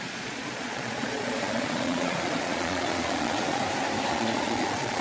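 Rubber-tyred metro train pulling out of an underground station: its motors whine higher and the running noise grows louder as it gathers speed.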